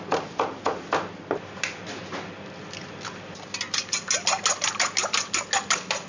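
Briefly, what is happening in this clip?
Kitchen utensils knocking and clicking.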